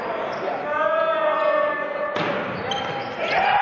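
Volleyball struck on the serve: one sharp slap about two and a half seconds in, echoing in a large gym. A drawn-out call from a voice comes before it, and players' voices follow.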